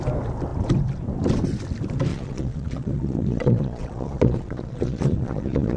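Wind buffeting the microphone and small waves lapping against a sit-on-top kayak's hull, with scattered short splashes and knocks throughout.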